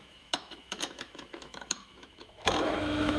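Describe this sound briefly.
Clicks and knocks of workpiece and clamps being handled.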